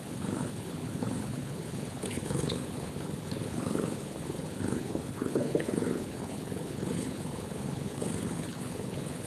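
Tabby cat purring faintly and steadily, with a few faint ticks.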